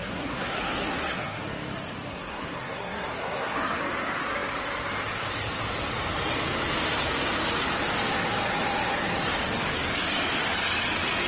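Jet engines of an Airbus A320-232 (IAE V2500 turbofans) during touchdown and landing rollout: a steady rushing roar that grows louder about halfway through and stays loud.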